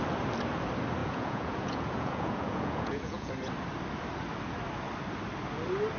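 Steady noise of road traffic from a city street, with a faint voice about halfway through.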